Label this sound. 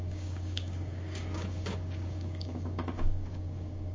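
keyboard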